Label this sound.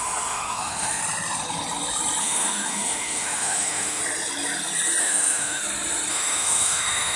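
angle grinder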